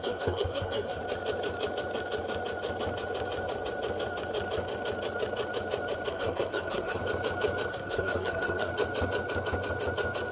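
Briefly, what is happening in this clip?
Bernette sewing machine stitching steadily through a quilt at an even speed, with a fast needle rhythm under a steady whine.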